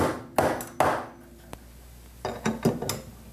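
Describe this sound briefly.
Staple gun driving staples through a strip of webbing into a wooden chair rail: a couple of sharp snaps.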